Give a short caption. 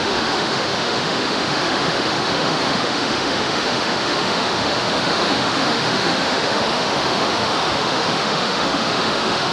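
Waterfall and fast-flowing stream.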